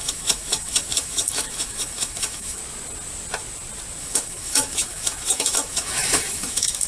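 Small, irregular clicks and ticks of hands handling hardware inside a PC case, with a sharper click a little under four and a half seconds in, as an M.2 SSD that did not show up in the BIOS is reseated in its motherboard slot.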